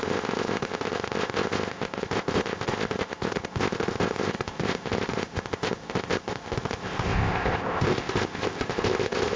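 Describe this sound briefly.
Aerial fireworks display.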